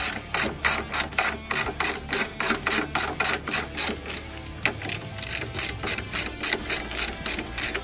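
Hand ratchet clicking in a rapid run of about four or five clicks a second as it is swung back and forth on a socket and extension, backing off the top strut-mount nuts of a front shock absorber.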